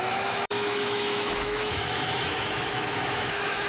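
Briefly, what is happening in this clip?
Small 1.5-gallon Shop-Vac wet/dry vacuum running, its hose nozzle sucking over van carpet and seats.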